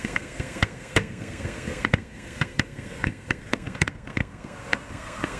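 Aerial firework shells bursting in a rapid, irregular string of sharp bangs, several a second, the loudest a little over half a second in.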